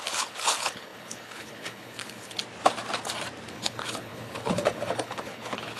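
Foil-wrapped Panini Prestige football card packs crinkling and clicking against each other as a handful is pulled from the box and laid down in stacks on a table. Irregular rustles with a few sharper taps, one of them about two and a half seconds in.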